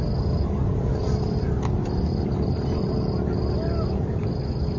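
Outdoor plantation ambience: a steady low rumble, most likely wind on the microphone, under an insect calling in regular half-second buzzes a little more than once a second, with a thin steady high whine behind.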